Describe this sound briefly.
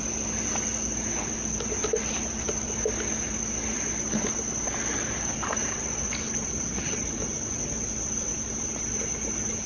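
A steady, high-pitched insect chorus, broken by a few sudden splashes of channel catfish taking floating feed pellets at the pond surface.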